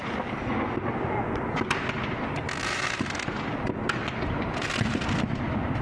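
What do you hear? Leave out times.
Fireworks going off: a continuous crackle of pops and bangs, with louder bangs now and then.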